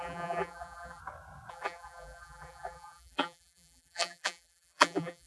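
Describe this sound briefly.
HO scale model diesel locomotive running slowly, its motor and gears giving a steady whine with faint ticking.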